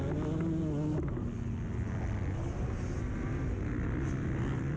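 Motocross bike engine running hard close to the microphone, its pitch climbing with the revs, dropping sharply just under a second in at a gear change, then holding and climbing again near the end.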